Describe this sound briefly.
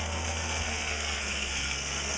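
Antique circular sawmill running.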